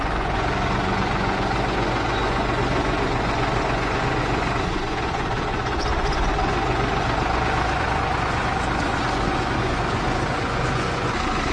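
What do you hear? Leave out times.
New Holland utility tractor's diesel engine running steadily while the tractor drives and carries a pallet of firewood on its front-loader forks.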